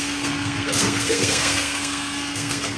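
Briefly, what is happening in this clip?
Linear weigher for puffed snacks running: a steady hum over a constant hiss of machinery noise, with a few soft clicks.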